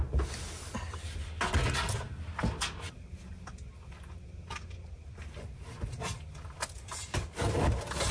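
Scattered knocks and thumps of gear being handled in the back of a camper van, with rustling and footsteps on gravel in between.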